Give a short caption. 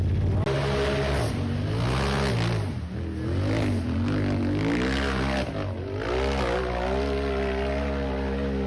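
Loud side-by-side UTV racing engine working hard.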